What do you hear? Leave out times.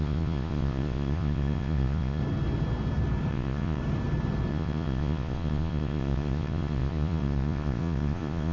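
Helicopter engine and rotor running steadily, heard from inside the cabin: a loud, even low drone with thin high whines that come and go above it.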